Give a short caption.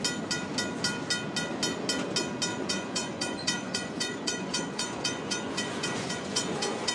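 Freight train of tank cars, boxcars and hopper cars rolling through a grade crossing, its wheels rumbling and clacking over the rails. Over it, the crossing signal's RACO mechanical bell rings with steady, rapid strikes.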